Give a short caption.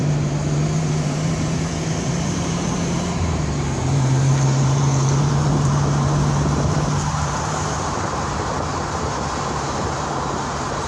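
BMW E30's M20B20 2.0-litre inline-six engine pulling steadily while driving, heard from inside the cabin over road noise.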